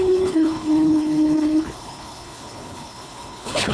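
A voice hums two held notes, a short higher one stepping down to a longer lower one, then falls quiet. A few soft clicks or rustles come near the end.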